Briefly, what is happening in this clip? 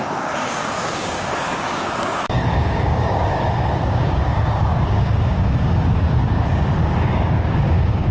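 Delta Boeing 757 landing low overhead: a loud, low jet rumble builds.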